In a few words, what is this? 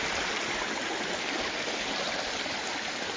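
stream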